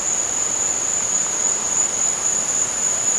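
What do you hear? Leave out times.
Insects trilling steadily at one unchanging high pitch over a faint outdoor hiss.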